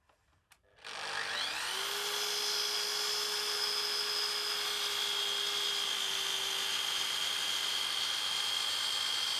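Electric mitre saw starting about half a second in, its motor rising to speed within a second and then running at a steady pitch.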